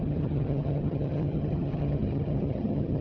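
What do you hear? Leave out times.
Adventure motorcycle cruising at a steady speed: a steady, muffled rumble of engine and wind noise with no revving or gear changes.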